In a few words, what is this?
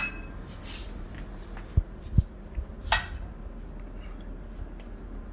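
metal die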